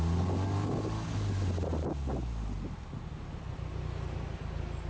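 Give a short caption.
Subaru Impreza WRX STi (GDB F-type) 2.0-litre turbocharged flat-four heard at the tailpipe, free-revved while parked.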